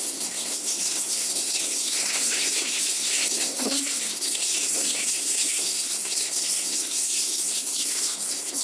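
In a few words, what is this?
hose water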